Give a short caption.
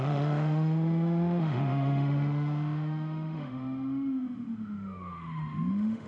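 Rally cars passing at speed one after another, first a Subaru Impreza's turbocharged flat-four and later a BMW 3 Series Compact. The engine notes rise and drop again and again through gear changes and lifts.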